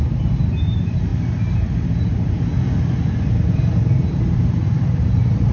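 Steady low rumble of background noise, with no distinct events standing out.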